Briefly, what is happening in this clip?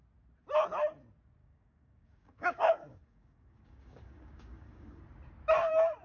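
A husky barking.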